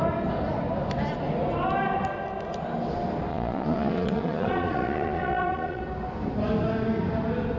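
Indistinct voices of people talking, with a few sharp clicks in the first half.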